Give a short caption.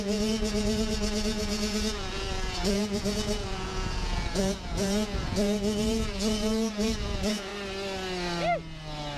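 Kawasaki dirt bike engine running on the street. The revs rise in repeated short bursts and hold steady in between.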